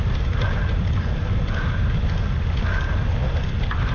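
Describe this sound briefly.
Wind buffeting the microphone: a steady low rumble throughout.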